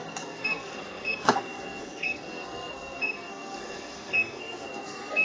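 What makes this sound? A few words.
barcode scanner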